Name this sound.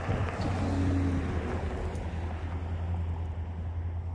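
locomotive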